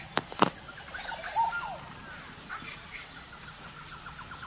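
Birds chirping, then a fast even trill of short notes, over a steady high insect drone. Two sharp clicks stand out about half a second in.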